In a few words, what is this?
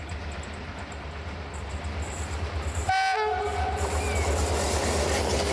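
train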